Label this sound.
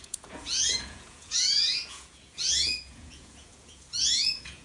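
canary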